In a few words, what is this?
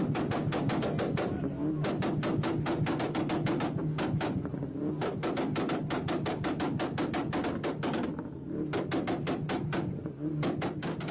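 car exhaust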